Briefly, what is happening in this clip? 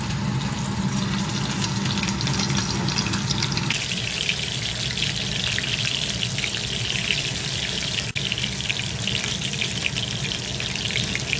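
A whole spice-coated fish sizzling in hot oil in a cast-iron skillet.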